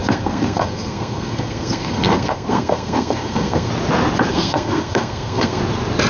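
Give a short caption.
A bee smoker being worked at a beehive: a scattering of sharp clacks and knocks over a steady faint hiss.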